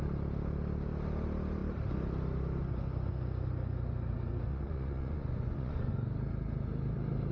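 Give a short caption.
Motorcycle engine running steadily while riding on the road.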